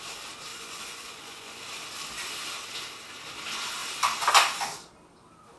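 A steady hiss that stops abruptly about four and a half seconds in, with a few loud clatters just before it ends.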